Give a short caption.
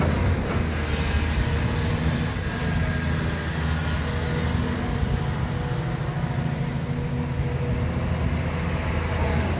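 Hyundai Robex 220LC-9A crawler excavator's diesel engine running steadily.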